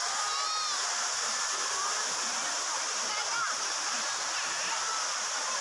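Many tall jets of a large lakeside fountain spraying and falling back into the water, a steady rushing splash. High-pitched voices of people nearby are heard over it, most clearly about a second in.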